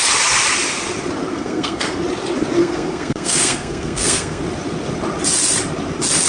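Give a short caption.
Angle grinder grinding steel square tubing.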